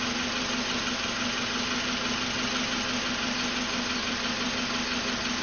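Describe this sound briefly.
Mazda's engine idling steadily with a constant hum, its fuel injector firing under test.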